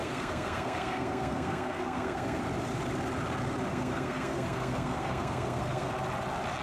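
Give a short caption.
Westland Sea King Mk5 helicopter hovering low, its twin Rolls-Royce Gnome turboshaft engines and main and tail rotors running at a steady, even level with a constant hum.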